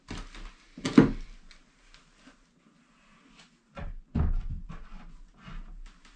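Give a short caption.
Knocks and thuds as a heavy stone slab is handled onto a plywood stand and shifted into place.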